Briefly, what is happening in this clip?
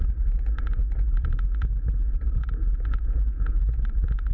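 Mountain bike ridden fast over a rough, overgrown dirt track: a constant deep rumble of wind buffeting the microphone, with dense rattling and clicking from the bike over the bumps and tall grass brushing past.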